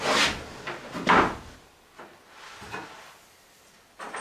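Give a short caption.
Knocks, scrapes and clatters of a wooden kitchen cabinet and worktop being handled and shifted into place.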